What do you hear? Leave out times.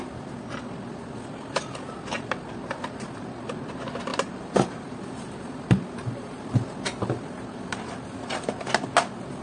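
Irregular clicks and light knocks of a Kenwood hand mixer's plastic housing being handled and set against a table.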